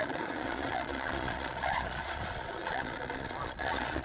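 Indistinct voices of people close by, with a low rumbling noise underneath.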